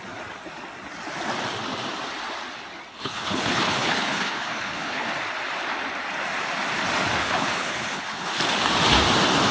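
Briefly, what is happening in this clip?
Small sea waves breaking and washing up a sandy beach.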